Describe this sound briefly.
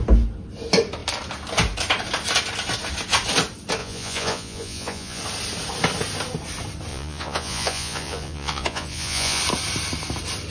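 Kitchen clatter: dishes and items being handled, knocked and set down, with irregular clicks and knocks.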